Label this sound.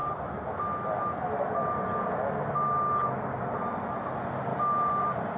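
reversing alarm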